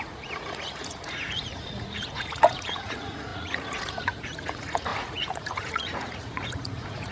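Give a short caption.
Ducklings dabbling and paddling in a shallow plastic basin of water: many small splashes and bill-taps.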